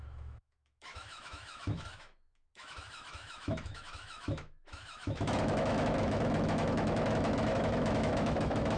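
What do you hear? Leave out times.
Yamaha WR450's four-stroke single-cylinder engine being started: a few short stuttering sounds with brief cut-outs.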